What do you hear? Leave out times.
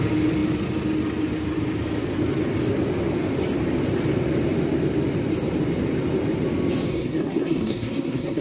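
A diesel locomotive and its passenger coaches running past along a station platform.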